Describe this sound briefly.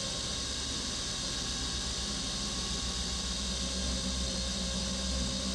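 Small electric RC car motor and drivetrain running at full throttle on a roller dyno, the rear tyres spinning a roller at around 4,000 to 5,000 rpm: a steady high whine over a low rolling rumble.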